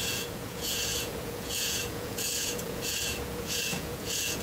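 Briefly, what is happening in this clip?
The 90-degree spine of an LT Wright Kamrat knife scraping dry psoriasis scales off the skin of a shin in short, repeated strokes.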